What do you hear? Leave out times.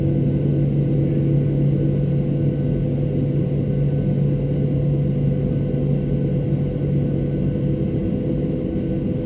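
Boeing 737-600's CFM56-7B jet engines running at taxi idle, heard inside the passenger cabin as a steady low drone with a few constant hum tones.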